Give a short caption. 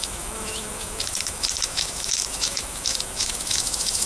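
Wild baby hedgehogs crunching and chewing hard food, in bursts of rapid clicks. A high buzz comes and goes behind them.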